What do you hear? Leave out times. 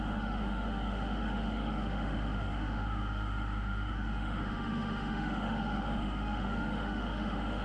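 Tractor engine running steadily while the tractor carries a load on its front-loader pallet forks.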